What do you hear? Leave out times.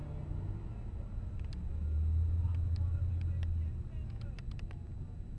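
City street traffic.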